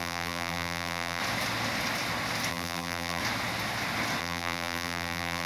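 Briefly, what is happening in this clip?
Steady rushing of crushed stone pouring from a loading silo into a railway hopper wagon, over the low running of a V10B diesel shunting locomotive's engine.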